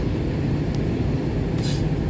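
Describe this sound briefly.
Steady low cabin noise of an Airbus A320 in flight on approach: airflow and engine noise heard from inside the passenger cabin.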